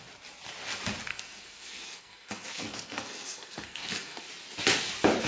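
Cardboard shipping box being opened by hand: flaps scraping and bending and crumpled brown packing paper rustling, with a couple of sharper scrapes and knocks about four and a half seconds in.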